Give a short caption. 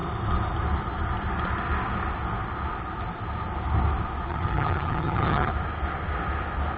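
Road traffic on a city street, heard while riding past queued cars and a bus: engines running.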